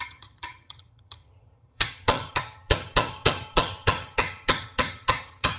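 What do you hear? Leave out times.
Hammer tapping a flathead screwdriver wedged into the seam of an engine's cast timing cover, driving it in to pry the cover loose.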